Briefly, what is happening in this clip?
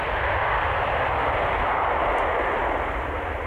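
Airbus A330-200MRTT tanker's Rolls-Royce Trent 700 turbofans during a touch-and-go run.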